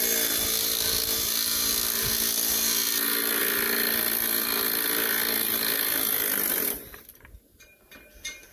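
A power tool running steadily with a high hiss, which cuts off suddenly about six and a half seconds in. After that come faint clinks of loose saw chain being handled.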